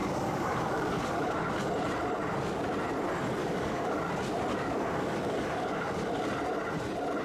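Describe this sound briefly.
A train crossing a railway bridge, its wheels rumbling and clattering over the span.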